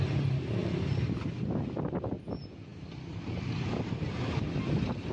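Motorcycle engine running while riding through street traffic, with other motorbikes around and wind noise on the microphone.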